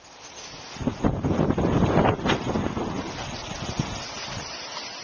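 Wind buffeting the microphone, a rumbling noise that swells strongly in the middle, with two sharp knocks about a second and a half and two and a half seconds in.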